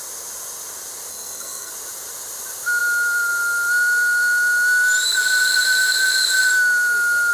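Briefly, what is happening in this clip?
Gauge 1 live steam model of a PLM 231A Pacific hissing steam steadily.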